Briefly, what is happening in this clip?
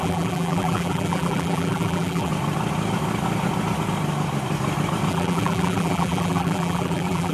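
1972 Mercury 115 'Tower of Power' inline-six two-stroke outboard running steadily at idle with its cowling off, on its first startup.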